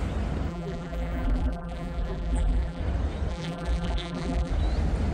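Outdoor ambience: a steady low rumble with a few faint, short bird chirps scattered through it, one rising slightly about four and a half seconds in.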